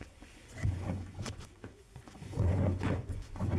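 Laundry being pulled out of a front-loading washing machine's drum by hand: irregular soft thumps and rustling of the wet fabric, with a few small clicks.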